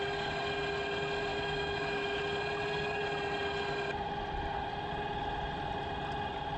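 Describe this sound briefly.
DIY 18 V electric outboard (an HRS 775 cordless-drill motor and gearbox spinning an 8 x 4 inch APC model aircraft propeller, fed straight from solar panels) running steadily: a whine of several steady tones over the wash of water.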